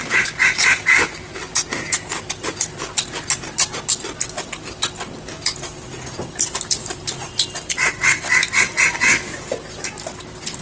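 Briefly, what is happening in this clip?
Wet squishing and clicking of fingers mixing rice and fish curry on a steel plate, with close, wet chewing and lip-smacking as mouthfuls are eaten.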